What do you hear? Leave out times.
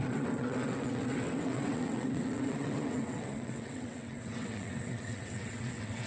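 Model train running on the layout's track.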